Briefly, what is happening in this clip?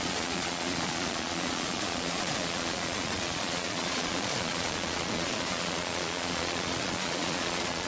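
Waterfall: water falling down a cliff face and splashing on rocks, a steady, unbroken rush.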